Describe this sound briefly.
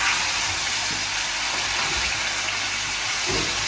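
Mutton pieces sizzling steadily in hot oil and ghee in a karahi, being seared until the meat changes colour, with a few short knocks from stirring.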